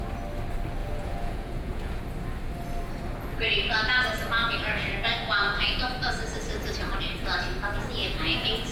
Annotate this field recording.
From the station lobby, Then went to the station platform floor entrance, And from the crowd of passengers, Station broadcast messages, Binaural recordings, Sony PCM D50 + Soundman OKM II